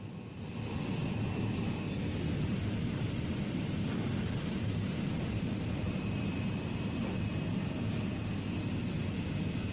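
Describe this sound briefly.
Toilet-paper packing machinery running.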